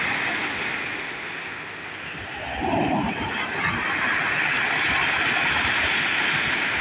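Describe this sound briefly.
Sea waves breaking on a pebble beach: a steady hiss of surf and foam washing over the stones.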